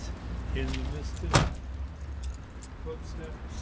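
A car door slamming shut once, sharply, about one and a half seconds in, over a low steady rumble, with a few light clinks afterwards.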